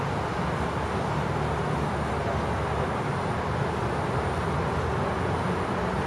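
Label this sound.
practice swords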